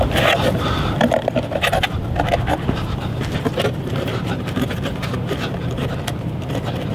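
Buck 110 folding knife blade cutting around the lid of a large tin can: a rapid run of metallic scrapes and clicks of steel on tin, the sharpest about a second in.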